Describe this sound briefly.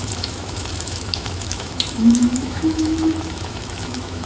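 Breadcrumb-coated potato bread rolls deep-frying in hot oil in a kadai.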